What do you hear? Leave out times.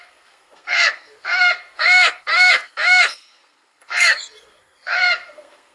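A bird calling over and over in short, loud, clear calls that each rise and fall in pitch. Four come in quick succession.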